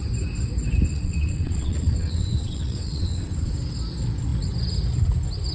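Low, steady rumble of wind on the microphone under a faint, high insect buzz that pulses several times a second. In the second half a few short falling bird calls are heard.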